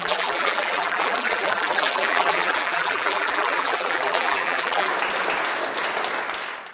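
Audience applauding, a dense patter of many hands clapping that thins near the end and then cuts off.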